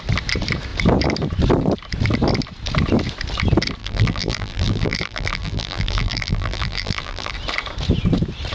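A runner's footsteps on wet asphalt, a steady rhythm of about two strides a second, picked up by a handheld camera that jolts with each stride.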